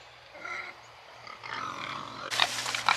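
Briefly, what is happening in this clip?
Pigs grunting softly.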